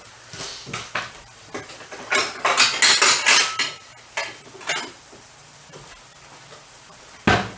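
Spatula scraping and clacking against a cast iron skillet as steak strips are stirred and turned over a faint sizzle. A run of loud scrapes comes about three seconds in, and a single sharp knock near the end.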